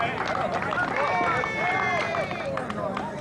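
Several voices of players and spectators at a softball game calling and shouting over one another, with a few short clicks among them.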